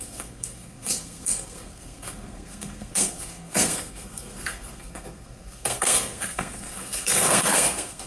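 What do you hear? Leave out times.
Large cardboard box and its packing tape handled by hand.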